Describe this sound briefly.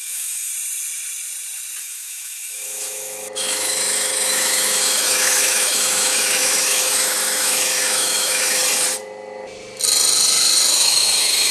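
Air sandblaster hissing steadily as quartz sand is blasted at toy pistol parts inside a blast cabinet.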